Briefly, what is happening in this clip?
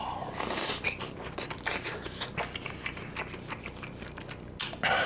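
Close-miked chewing of kimchi fried rice with bulgogi, in irregular bursts, mixed with a spoon scraping and clicking against a coated grill pan.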